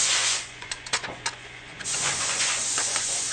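Hard plastic rubbing and scraping with a few clicks as a trim router's clear plastic dust shroud and base are handled and turned. There are two spells of hissy rubbing, a short one at the start and a longer one from about halfway.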